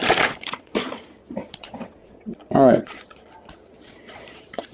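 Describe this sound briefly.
Plastic and foil trading-card pack wrappers crinkling and tearing as packs of football cards are opened by hand. It comes in repeated short rustles.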